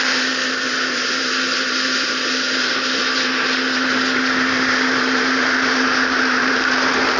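Yamaha WaveRunner VX Sport jet ski running at a steady speed: an even engine hum holding one low tone, under the hiss of water and wind.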